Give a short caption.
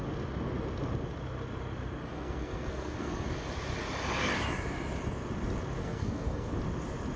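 Motorbike ride: a steady rush of wind on the microphone over the low running of the bike's engine, with three brief louder whooshes.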